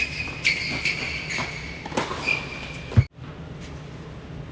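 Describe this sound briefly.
Tennis rally on an indoor hard court: sharp racket-on-ball hits and high sneaker squeaks on the court surface.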